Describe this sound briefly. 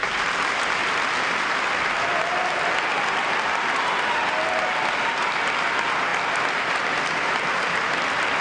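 A children's choir cuts off its final chord, the hall rings briefly and goes quiet.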